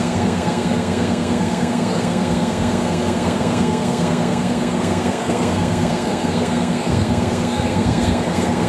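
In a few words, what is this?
machine hum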